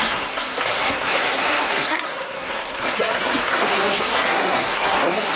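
Water splashing and churning close by as people wade and swim through a shallow canyon river, over a steady rush of moving water.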